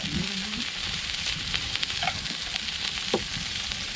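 Yellowtail kingfish fillets frying skin-side down on a hot barbecue grill plate: a steady sizzle with scattered crackles of spitting oil.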